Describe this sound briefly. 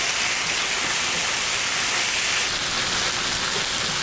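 Chicken dakgalbi frying on a hot cast-iron plate, a steady hissing sizzle.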